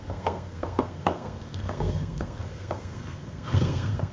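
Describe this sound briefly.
Fujinon 90 mm large-format lens handled and turned by hand on a tabletop.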